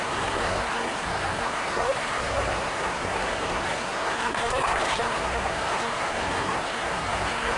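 Shallow creek water running steadily over gravel and rocks, a continuous rushing. About four and a half seconds in there is a short burst of louder noise.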